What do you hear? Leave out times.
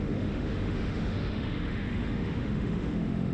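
Wind rushing over a bicycle-mounted camera's microphone and road traffic while cycling.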